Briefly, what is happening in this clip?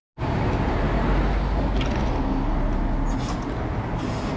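Electric tram's running whine falling slowly in pitch as the tram slows, heard from inside the car.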